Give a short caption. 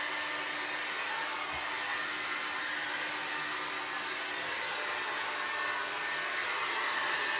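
Hand-held hair dryer running steadily, a constant rush of air with a steady hum beneath it.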